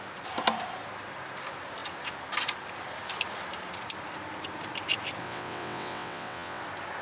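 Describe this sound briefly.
Metal clinks and rattles of a brake-line flaring bar being handled and taken off a freshly flared brake line.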